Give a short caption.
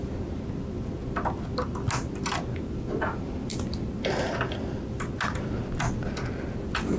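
Scattered plastic clicks and short rustles of PCIe power cables and their connectors and clips being handled and routed.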